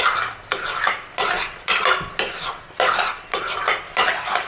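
A utensil stirring thick semolina dough in a kadhai, knocking and scraping against the pan at a steady rhythm of about two to three strokes a second.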